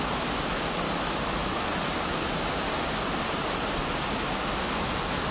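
Heavy rain pouring down: a loud, steady hiss with no break.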